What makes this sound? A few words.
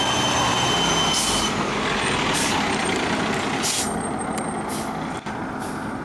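fire engine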